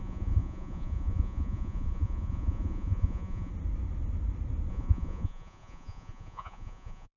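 Steady low rumble of distant expressway traffic and factory noise picked up by a trail camera's microphone. It breaks off at a cut after about five and a half seconds into a quieter background, where a single short warbling animal call is heard a second later.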